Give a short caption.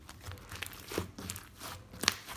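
Hands squishing and stretching a soft white slime dotted with small coloured beads, giving a quick, irregular run of sticky pops and crackles.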